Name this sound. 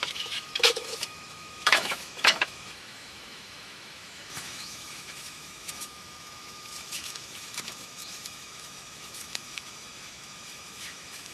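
knocking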